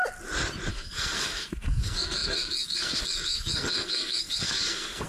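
Footsteps crunching slowly through deep fresh snow, with heavy breathing. In the middle comes a fast series of high, even notes, about five a second, for nearly three seconds.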